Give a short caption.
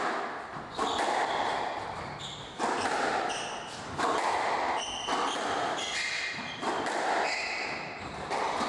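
A squash rally.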